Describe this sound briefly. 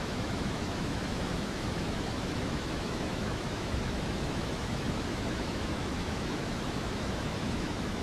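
A flooded river rushing: a steady, unbroken wash of water noise with no rhythm or changes.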